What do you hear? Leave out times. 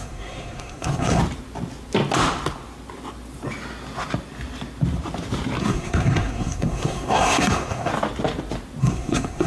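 A cardboard shipping case being handled and opened by hand: scattered knocks and thumps of cardboard.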